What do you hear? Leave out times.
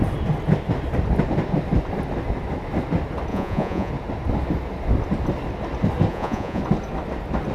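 Electric multiple-unit (EMU) suburban train running between stations, heard from on board: a steady rumble with rapid, irregular clacking of the wheels over the rail joints.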